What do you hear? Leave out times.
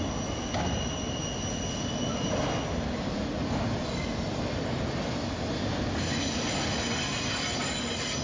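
Autorack freight train rolling past close by: a steady rumble of steel wheels on rail, with high-pitched wheel squeal coming and going over it.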